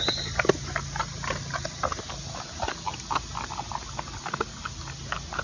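A dog crunching and chewing a dog biscuit up close: a run of short, irregular crunches.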